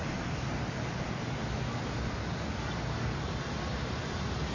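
Steady traffic noise of motorbikes riding through shallow floodwater, engines and water spray blended into one even wash of sound.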